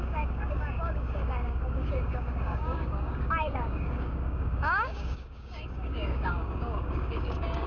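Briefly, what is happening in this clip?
Tour boat's engine running with a steady low drone.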